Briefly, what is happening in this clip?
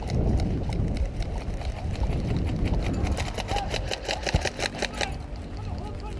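Heavy rumbling buffeting and jostling noise on a body-worn camera while an airsoft player runs, with footfalls and rattling kit.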